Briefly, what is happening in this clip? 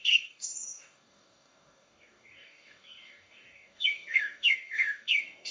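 Male grey-backed thrush singing.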